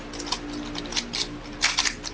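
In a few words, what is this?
Rubik's cube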